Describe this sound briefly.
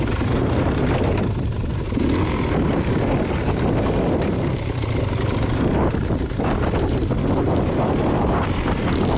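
Beta Xtrainer two-stroke enduro motorcycle engine running under way, its revs mostly steady with small rises and falls.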